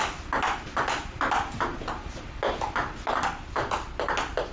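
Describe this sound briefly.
Table tennis rally.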